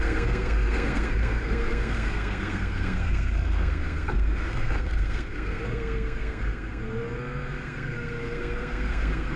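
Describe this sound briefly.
Yamaha snowmobile engine running under way, with wind rumbling on a helmet-mounted camera's microphone. The engine note wavers.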